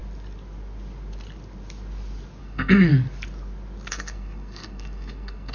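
Crunching bites and chewing of a raw peeled carrot close to the microphone, with sharp crisp crunches about four seconds in. About halfway through, a brief low hum of voice falls in pitch and is the loudest sound.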